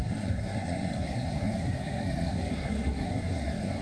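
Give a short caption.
Steady low rumble inside the cabin of a Boeing 737-800, from its CFM56-7B engines running at low power with the aircraft on the ground during taxi.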